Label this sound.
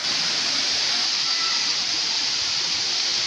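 waterfall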